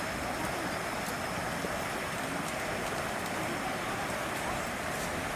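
Steady background hiss, even throughout, with a faint high steady tone and faint murmur of distant voices.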